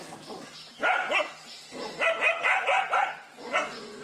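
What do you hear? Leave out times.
Dog barking repeatedly at a large lizard, single barks and quick runs of barks with short gaps between.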